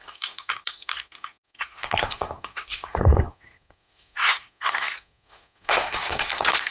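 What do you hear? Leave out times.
Two kittens playing with a fabric toy on a woven mat: irregular scuffs, scratches and rustles of paws and claws on the mat and toy, with a few soft thumps as they pounce.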